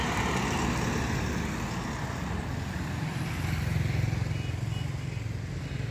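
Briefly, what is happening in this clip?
Road traffic passing.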